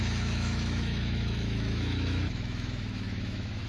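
Small four-wheeler (ATV) engine running under throttle, then dropping off suddenly about two and a half seconds in as the throttle is let go, settling into a pulsing, slower run.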